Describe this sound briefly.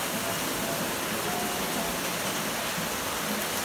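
Toy electric trains running on three-rail metal track: a steady whirring rumble of motors and wheels on the rails.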